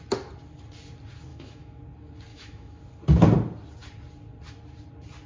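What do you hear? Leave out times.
Handling noise after fuelling a chainsaw.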